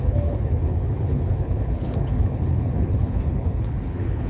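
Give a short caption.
Steady low rumble inside a moving Shatabdi Express passenger coach as it runs along the track.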